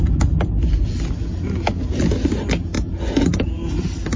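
Car cabin noise while driving slowly: a steady low rumble of engine and tyres, with scattered small clicks and rattles at irregular moments.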